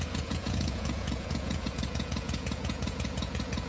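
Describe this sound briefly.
Vehicle engine running with a fast, even firing pulse.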